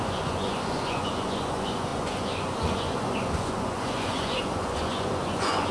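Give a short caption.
Backyard ambience.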